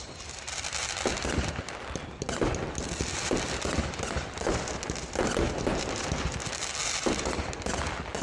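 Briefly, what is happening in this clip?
Fireworks going off: a dense, irregular run of bangs and crackles.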